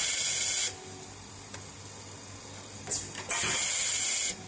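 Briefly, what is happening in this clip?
Automatic servo-driven nut tapping machine cycling, with a low steady hum.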